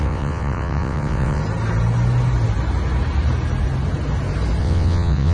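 Road traffic: cars and vans driving through the intersection, a steady low rumble of engines and road noise that swells a little as vehicles pass.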